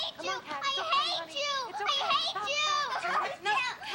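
A young child's high voice babbling without clear words, in short runs that rise and fall in pitch.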